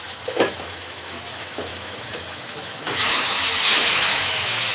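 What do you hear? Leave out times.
Stainless steel pan lid lifted with a few light clinks.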